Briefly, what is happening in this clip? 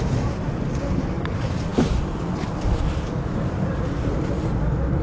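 Clothes hangers clicking and scraping along a metal clothes rack as garments are pushed aside one by one.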